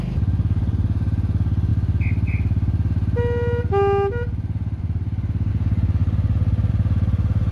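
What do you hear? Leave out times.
Miniature railway locomotive running steadily under way.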